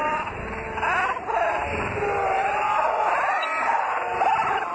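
Excited, high-pitched voices of people calling out without clear words, cutting off suddenly near the end.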